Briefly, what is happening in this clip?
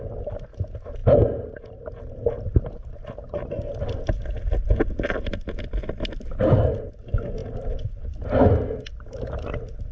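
Underwater sound through an action camera's waterproof housing: a steady low rumble with muffled swishing water and irregular knocks and thumps against the housing.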